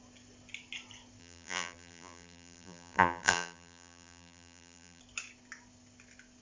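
Eggs being cracked into a mixing bowl: two sharp knocks of shell against the bowl about halfway through, with a few lighter clicks and taps of shell and fingers before and after.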